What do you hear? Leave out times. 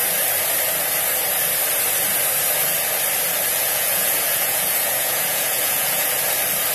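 Hot oil sizzling steadily as small drops of besan batter fry into boondi in a pan.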